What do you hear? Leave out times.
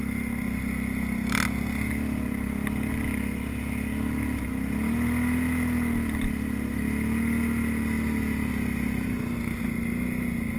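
ATV engine running under way at a steady pace, its pitch wavering with the throttle.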